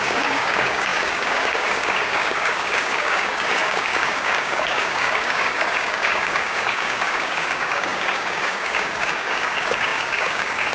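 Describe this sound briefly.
Audience applauding steadily.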